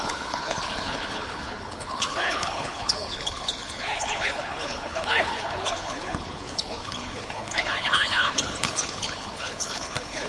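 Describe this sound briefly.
Referee's whistle.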